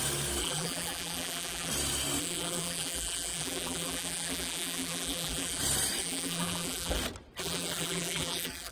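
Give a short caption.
Craftsman 16.2-volt cordless drill running a bit into a rivet on a metal bumper bracket to drill it out, the motor's pitch wavering under load.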